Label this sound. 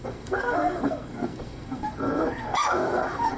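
puppy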